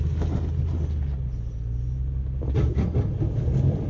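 Toyota Sequoia's V8 engine pulling at low speed as the SUV crawls over boulders, with the engine note building about two and a half seconds in. Scattered crunches and scrapes come from the tires and the underside working against the rock while the differential is hung up on it.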